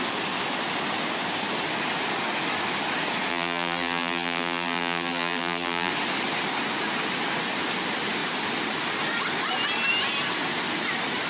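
Water of a small rocky waterfall rushing over and between boulders, a steady dense rush.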